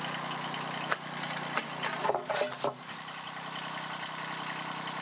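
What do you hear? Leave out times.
Kubota B7001 compact diesel tractor engine running steadily under load as it hauls the hoist cable.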